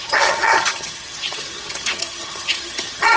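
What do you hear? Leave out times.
A dog barking.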